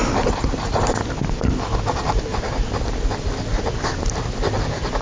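Pen writing on paper: faint scratching strokes, with a few sharper ticks of the pen between about a half and one and a half seconds in.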